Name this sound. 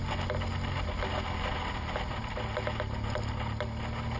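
motorcycle engine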